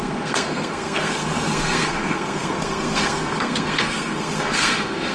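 Sharp metallic clicks and taps of a hand tool working on a VW Beetle's rear drum-brake parts, with one loud click about half a second in and a few lighter ones later, over a steady hiss.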